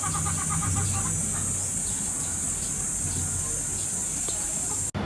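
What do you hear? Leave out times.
Farmyard animal sounds: chickens clucking and small bird chirps over a steady high-pitched drone.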